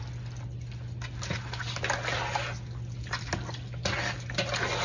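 Spoon stirring ground beef into melted cheese and Rotel tomatoes in a plastic bowl: several uneven wet stirring strokes through the thick dip.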